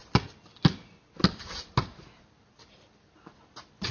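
Basketball dribbled on a concrete driveway: four bounces about half a second apart, then the dribbling stops.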